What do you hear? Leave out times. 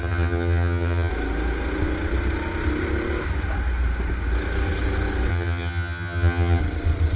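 Go-kart engine running at speed.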